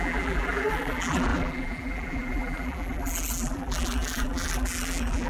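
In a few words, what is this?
train doors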